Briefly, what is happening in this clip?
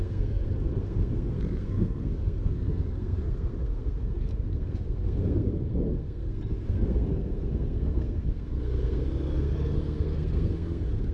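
Motorcycle engine running while riding, under heavy low wind rumble on the microphone.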